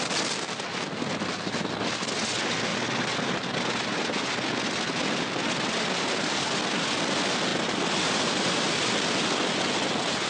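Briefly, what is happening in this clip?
Motorcycle riding at speed: wind buffeting the bike-mounted microphone over the steady sound of the engine and tyres on the road.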